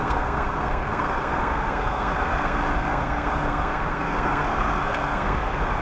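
Steady road noise of a car cruising on a highway, heard from inside the cabin through a dashcam: an even rush of tyres and wind over the engine's hum, with a faint steady low tone.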